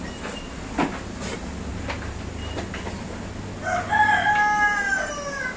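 A rooster crowing once, a single call of about two seconds starting around three and a half seconds in, preceded by a few faint knocks.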